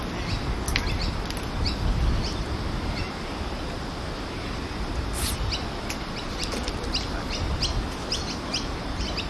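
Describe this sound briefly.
Small birds chirping in many short, high calls, over a steady low rumble.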